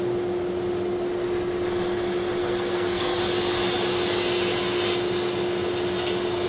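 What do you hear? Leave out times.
Dust collector and a bandsaw running.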